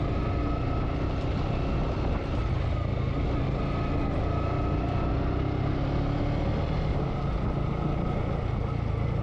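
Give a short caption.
Motorcycle engine running steadily at low road speed on a dirt track, mixed with heavy wind rumble on the microphone.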